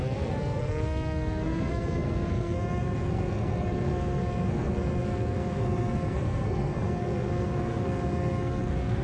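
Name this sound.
model airplane motor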